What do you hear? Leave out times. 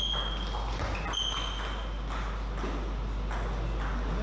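Table tennis rallies: a ball clicking sharply off bats and table in quick strings of hits, with pauses between points.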